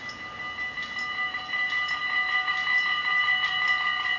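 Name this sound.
crossing bell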